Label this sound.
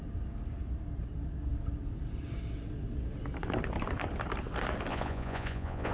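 plastic sheeting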